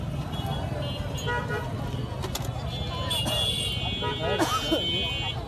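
Busy street traffic with a steady low rumble and vehicle horns tooting: a short toot about a second in and a longer one from about three and a half to nearly four and a half seconds in, over voices of people nearby.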